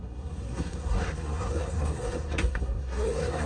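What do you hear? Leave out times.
A lobster boat's engine running with a steady low rumble.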